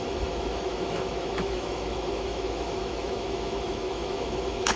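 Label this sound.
welding arc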